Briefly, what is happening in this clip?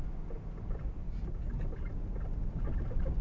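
Steady low engine and road rumble heard inside a truck cab creeping along an icy, snow-covered road.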